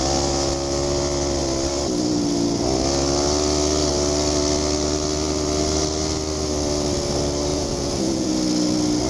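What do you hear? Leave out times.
Off-road racing engine running hard at speed, its pitch repeatedly rising and falling with throttle and gear changes, over a steady hiss.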